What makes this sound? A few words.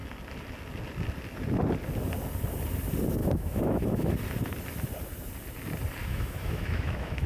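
wind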